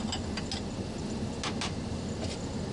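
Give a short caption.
Steady low rumble of Concorde's cabin in supersonic cruise, with several light clinks of china cups and saucers being set out on a tray.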